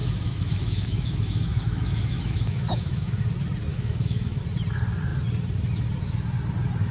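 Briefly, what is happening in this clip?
Background ambience: small birds chirping over a steady low hum.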